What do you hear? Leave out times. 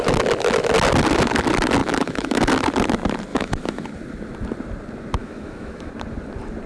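Steady rush of water from a waterfall.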